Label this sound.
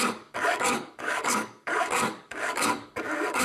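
saw file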